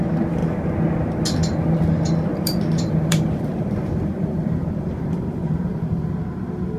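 Otis elevator car travelling, heard from inside the cab: a steady low hum and rumble, with a few faint clicks about one and a half to three seconds in.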